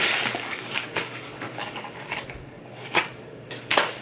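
Clear plastic bag crinkling as a small boxed watch is pulled out of it, then a few separate light clicks and taps as the cardboard box is handled.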